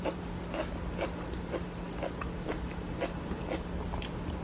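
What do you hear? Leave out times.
Close-up eating sounds of a person eating fried rice noodles.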